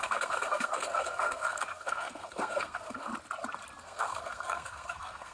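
Shallow muddy water splashing and trickling in many small irregular splashes as woven bamboo plunge-basket fish traps are worked down into it and hands move about inside them.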